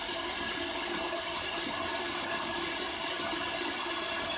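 Electric kettle heating water with its lid open: a steady hiss from the element while the water is still far from the boil.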